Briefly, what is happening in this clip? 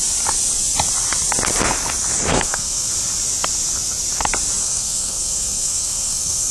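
Steady high hiss of background recording noise, with scattered faint clicks and taps.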